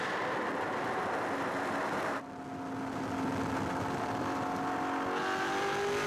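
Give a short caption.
Audi R8's 4.2-litre V8 through an Armytrix valved exhaust, revving hard and climbing in pitch as it accelerates in a tunnel.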